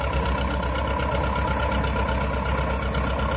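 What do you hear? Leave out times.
BEML BD80 crawler bulldozer's diesel engine running steadily while the machine pushes silt with its blade.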